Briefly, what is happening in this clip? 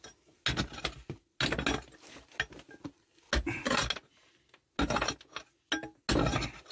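A pick striking and prying at stone fill, with loose stones knocking and clinking together.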